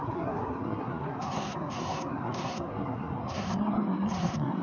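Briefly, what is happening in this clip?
Hand-held aerosol spray unit spraying silver wheel paint in short hissing bursts.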